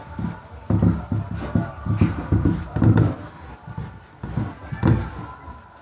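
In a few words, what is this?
whiteboard eraser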